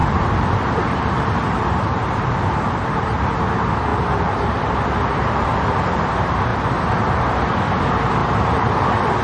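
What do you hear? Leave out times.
Jet airliner engines running.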